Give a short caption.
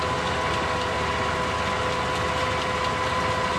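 Same Tiger 100 tractor's turbocharged five-cylinder diesel running steadily under load while driving a Feraboli Extreme 265 round baler through its PTO shaft.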